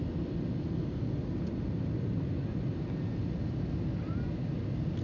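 Steady cabin noise inside an Airbus A321 in flight on its descent to land: a constant low rumble of the jet engines and rushing air.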